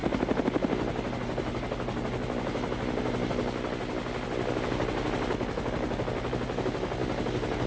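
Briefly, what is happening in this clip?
Helicopter in flight: a steady, fast rotor chop over a constant engine drone.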